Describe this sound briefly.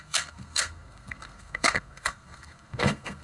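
Sharp, irregular clicks and taps of plastic case layers and bolts being handled and pushed together while a Raspberry Pi case is assembled, about six clicks.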